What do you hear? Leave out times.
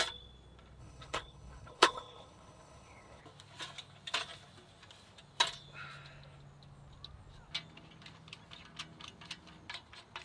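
Camping gear being set up by hand: a run of sharp metal clicks, clanks and knocks from poles, stands and an aluminium table frame being fitted together.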